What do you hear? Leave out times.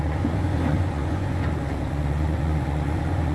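Kato crawler excavator's diesel engine running steadily, with a few light knocks.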